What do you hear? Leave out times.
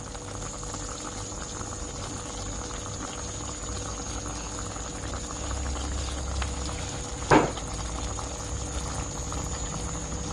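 A pot of brown stew chicken simmering, its sauce bubbling steadily.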